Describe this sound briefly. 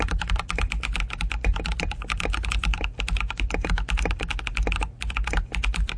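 Continuous typing on a customized Ducky SF mechanical keyboard with lubed and filmed Oil King linear switches, SA profile keycaps, switch pads and foam between plate and PCB: a dense, steady stream of keystrokes with a few short pauses.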